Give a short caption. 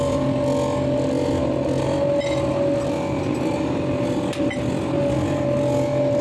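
Cylinder-head resurfacing machine running with a steady mechanical hum.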